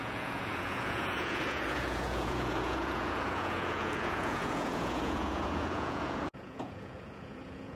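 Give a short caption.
Road traffic: cars passing one after another, their tyre and engine noise swelling and fading.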